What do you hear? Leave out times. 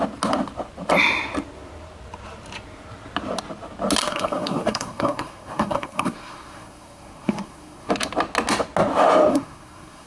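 Plastic Lego bricks and plates clicking and clattering as they are handled and pressed onto a model: scattered sharp clicks with a few short spells of rattling and rubbing.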